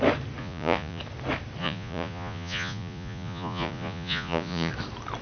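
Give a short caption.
Close-miked bites and crunches of a thin, crisp wafer cookie being eaten.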